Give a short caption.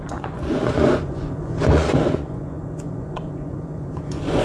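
Kitchen handling noises.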